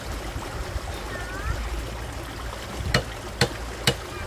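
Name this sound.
knocks and water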